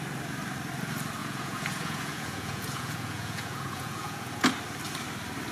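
Steady low rumble of distant road traffic, with one sharp click about three-quarters of the way through.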